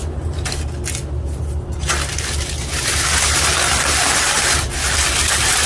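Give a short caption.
Dry onion skins and paper rustling as onions are handled in a wicker basket: a few short bursts.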